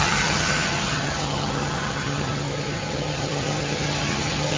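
Westinghouse WGen 5300 portable generator's gasoline engine running at a steady speed, growing a little fainter over the first few seconds.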